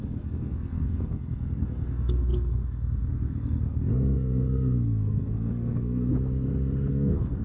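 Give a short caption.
Kawasaki Ninja ZX-6R's inline-four engine running under the rider's seat, mixed with road and wind noise.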